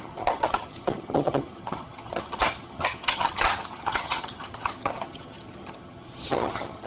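Clear plastic blister packaging and its cardboard backing crackling, snapping and tearing as a die-cast toy monster truck is pulled out of its package: a run of irregular sharp clicks and crinkles, with a short rustle near the end.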